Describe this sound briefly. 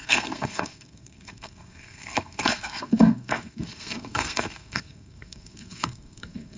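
Paper and cardstock being handled: sliding, folding and creasing by hand on a cloth-covered table, with irregular rustles and small crackles and a few louder bursts of scraping and crinkling.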